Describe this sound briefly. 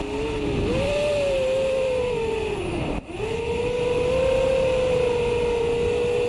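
Camera drone's electric motors and propellers whining in flight, the pitch wavering up and down with the throttle.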